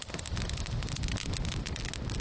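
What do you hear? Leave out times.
Small campfire of split pallet wood crackling and popping, a dense run of sharp snaps over a low rumble.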